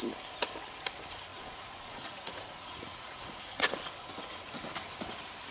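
Steady high-pitched chorus of insects buzzing without a break, with scattered light footstep-like taps and a sharper click about three and a half seconds in.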